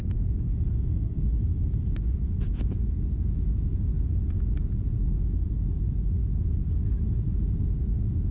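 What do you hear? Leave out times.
Steady low rumble inside the cabin of a Boeing 737-800 airliner, heard from a window seat.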